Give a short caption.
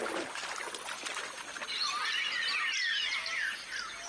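Birds calling in the forest.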